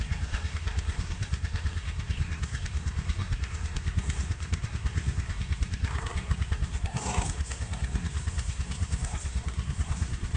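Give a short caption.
Mother cat purring steadily close up, a fast, even, low rumble.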